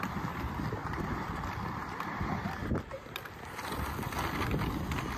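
Inline skate wheels rolling over stone paving, a steady gritty rumble with small clicks, with wind on the microphone. A single sharp knock about two and a half seconds in.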